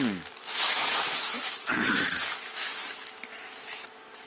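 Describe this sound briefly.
Plastic padded mailer crinkling and rustling as it is handled and pulled open, with a few sharper crackles.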